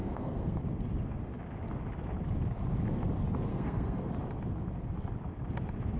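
Wind rushing over a helmet-mounted camera's microphone as a hardtail mountain bike rides along a dirt trail, a steady low rumble with a few sharp clicks, the clearest near the end.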